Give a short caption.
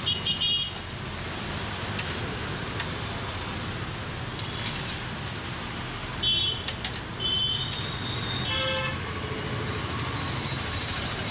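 Steady street traffic noise with a low rumble, and short vehicle horn toots a few times.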